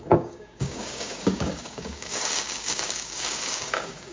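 Packaging crinkling and rustling as a package is unwrapped, after two knocks at the start, with a few light knocks along the way.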